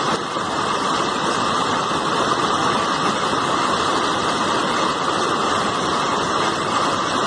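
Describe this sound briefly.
Fast, turbulent floodwater rushing in a steady, unbroken roar.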